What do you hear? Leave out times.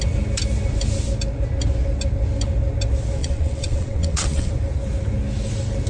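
Car running at low speed, with a steady low rumble and an even hum.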